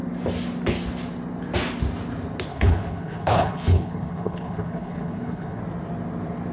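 A string of light clicks and knocks, then three louder dull thumps between about two and a half and four seconds in, over a steady low electrical hum that carries on alone afterwards.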